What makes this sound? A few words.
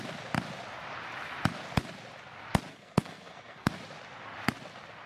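gunfire, helicopter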